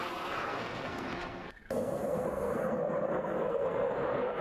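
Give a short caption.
Fighter jet engine noise.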